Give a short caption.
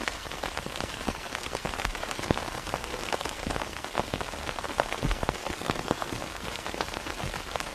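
Steady rain.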